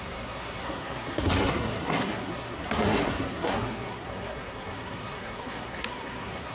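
Distant aerial fireworks shells bursting: four booms in two pairs, the loudest about one and a half seconds in and again about three seconds in, each dying away in a rolling echo. A steady background hum runs underneath.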